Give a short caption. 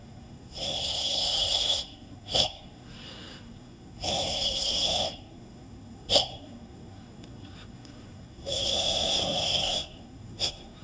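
A karateka's forceful ibuki breathing in Sanchin kata.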